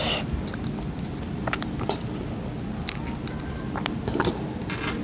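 Crisp bite and chewing of unripe green mango, with a brief crunch at the start and scattered small crunches and clicks after it.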